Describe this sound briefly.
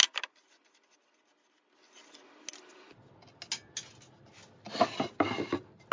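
Rough walnut boards handled on a wooden workbench: a series of sharp wooden knocks as they are set down, with rubbing and scraping between them.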